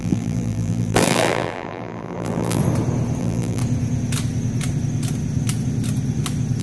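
A single loud rifle shot about a second in, fading over about half a second. Faint sharp ticks follow every fraction of a second over a steady low hum.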